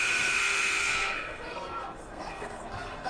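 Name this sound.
scoreboard horn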